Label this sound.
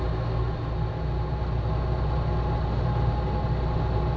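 airplane engine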